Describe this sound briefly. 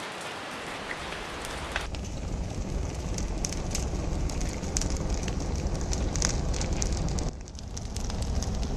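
Dry-twig and leaf fire crackling and popping, with a low rushing roar of flames under the crackles.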